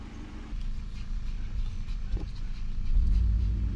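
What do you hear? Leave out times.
Car engine running with road noise.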